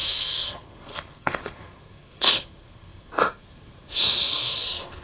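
A woman saying phonogram sounds without voicing them: a drawn-out 'sh' hiss, then a short 'ch' and a short 'k', then a second drawn-out 'sh', the three sounds of the 'ch' phonogram.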